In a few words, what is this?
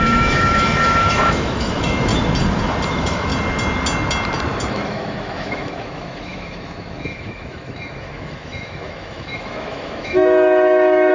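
train horn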